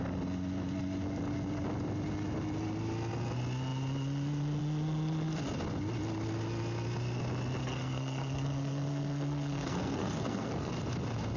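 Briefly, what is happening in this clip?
Motorcycle engine running under way, with wind rushing past. Its pitch climbs slowly and drops back sharply several times.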